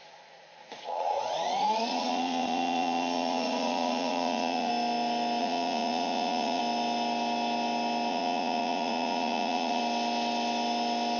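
EGO Power+ HPW3200 cordless pressure washer's electric motor and pump spinning up about a second in, then running at a steady high pitch on turbo mode while the foam cannon sprays.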